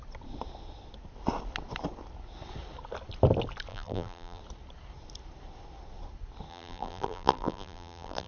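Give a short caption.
Water poured from a plastic bottle over raw crappie fillets on a wooden cutting board, splashing and trickling in short spells as the wet fillets are rubbed clean by hand. Scattered clicks and knocks of handling come through between the pours.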